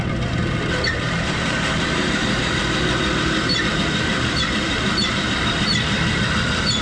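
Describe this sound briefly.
Delta 28-651 20-inch vertical band saw running at speed, its single-phase motor, belt drive and band wheels giving a steady hum.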